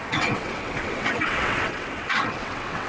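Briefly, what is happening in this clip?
Four short, sharp clicks at uneven intervals over a faint steady hiss, the last one the loudest.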